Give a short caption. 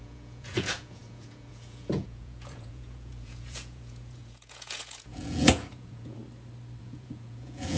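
Kitchen food-prep noises: scattered sharp knocks and clinks of utensils, a steel bowl and a knife on a plastic cutting board, over a steady low hum.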